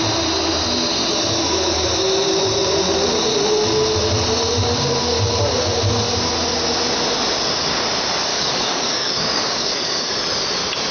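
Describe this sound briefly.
TIG (gas tungsten arc) welding on an Inconel 625-clad steel pipe: a steady arc hiss with a low buzz over loud workshop noise.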